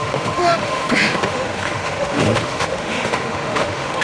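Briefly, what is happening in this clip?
A van's engine running as it approaches, its hum growing louder until it pulls up close.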